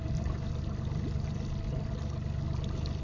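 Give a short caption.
Water lapping and sloshing against a bass boat's hull over a steady low motor hum.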